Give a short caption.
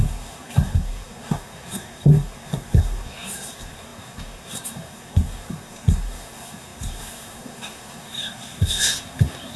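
A few faint crinkles of plastic wrap around a slab of dough.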